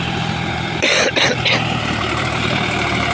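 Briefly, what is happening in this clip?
Deutz-Fahr Agrolux 50 4WD tractor engine running steadily while pulling an implement through a flooded rice paddy, its note dipping briefly and recovering a couple of times.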